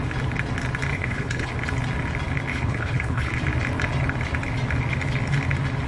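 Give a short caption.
Technivorm Moccamaster drip coffee brewer brewing: water heating and percolating through the machine with a steady, fine bubbling patter.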